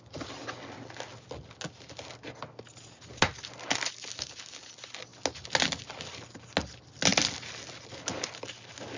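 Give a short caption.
Hands crushing and crumbling blocks of pink chalky powder: steady crackly crunching, with many sharp snaps as chunks break and soft sifting of loose powder between them.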